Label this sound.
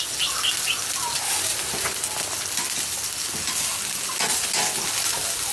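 sizzling food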